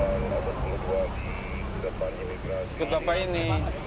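Indistinct men's voices talking in the background over a steady low rumble of a vehicle engine or street traffic.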